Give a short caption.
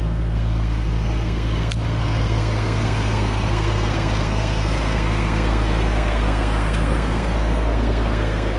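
Diesel engine of a Hoa Mai truck loaded with acacia logs running steadily as it works along a dirt hillside track.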